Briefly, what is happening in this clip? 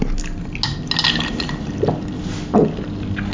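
Close-miked chewing of a mouthful of noodles and vegetables, with small clicks and taps of a spoon and plastic takeaway containers.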